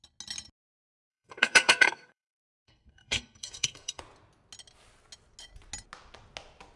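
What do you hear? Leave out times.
Clinks and taps of dishes.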